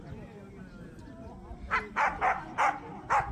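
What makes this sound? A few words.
dog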